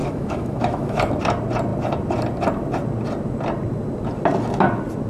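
Small irregular metal clicks and ticks, about three or four a second, as a service valve's brass and steel fittings are turned by hand on the compressor of a 1930s General Electric Monitor Top refrigerator, with a sharper click about four and a half seconds in.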